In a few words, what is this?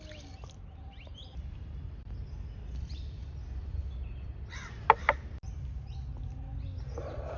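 pouring seeds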